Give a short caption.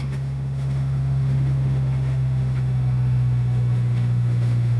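Small tourist train's engine running with a steady low drone, heard from aboard the moving train.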